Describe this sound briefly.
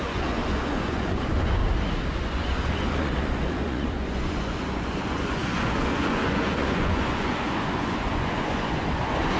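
Small ocean waves washing onto a beach.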